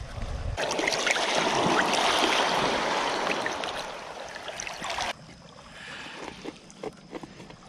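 A rush of water swelling and fading over about four and a half seconds, starting and stopping abruptly. Light clicks and knocks come before and after it.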